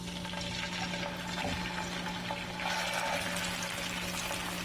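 Minced garlic sizzling in hot oil in a nonstick frying pan while a silicone spatula stirs it. The sizzle grows louder about three seconds in.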